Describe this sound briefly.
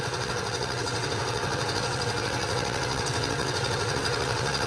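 Steady mechanical hum of a running machine, with a constant low drone that does not change.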